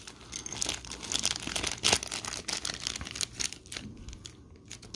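Thin clear plastic bag crinkling and crackling as hands work it open and take out the small plastic parts; the crackling thins out near the end.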